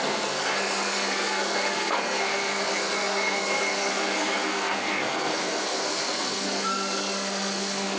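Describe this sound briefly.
Machinery running steadily with a low hum and a constant hiss.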